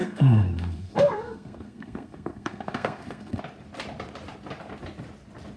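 A pet's vocal cry falling steeply in pitch, then a second short, wavering call about a second later, followed by light rustling and clicking as presents are handled.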